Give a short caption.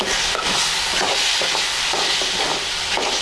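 Mushrooms in masala sizzling in a metal kadai while a flat metal spatula stirs them, scraping and knocking against the pan several times.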